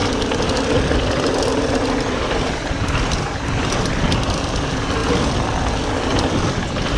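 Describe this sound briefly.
Wind rushing over the microphone and the tyres of a 2021 Giant Trance X mountain bike rolling over a dirt trail, with scattered clicks and rattles from the bike.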